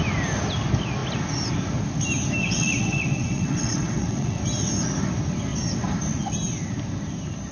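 Outdoor ambience: short, high chirping calls repeating irregularly, with a few lower falling notes, over a faint low rumble, all fading out near the end.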